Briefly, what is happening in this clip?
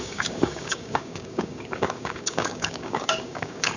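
Close-miked eating: a spoon clinking and scraping in a bowl, with wet chewing of rice mixed with spicy stir-fried webfoot octopus.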